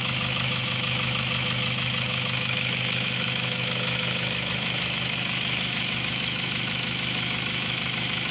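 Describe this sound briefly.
Toyota Hilux 3.0-litre four-cylinder common-rail turbo diesel (1KD-FTV) idling steadily with its diesel clatter, heard over the open engine bay.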